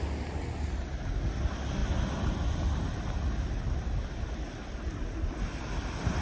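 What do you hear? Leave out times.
Wind buffeting the microphone over surf washing onto a pebbly shore.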